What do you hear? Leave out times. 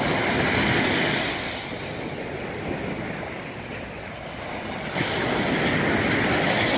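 Small sea waves breaking on a sandy beach.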